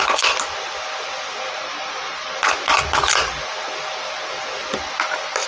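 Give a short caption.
A spoon scraping and clicking against a small bowl while stirring and lifting a thick, sticky paste, in three short bunches of scrapes.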